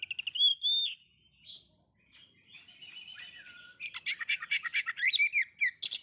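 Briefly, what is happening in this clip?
Oriental magpie-robin singing: long phrases of varied whistles and fast rattling trills, broken by short pauses.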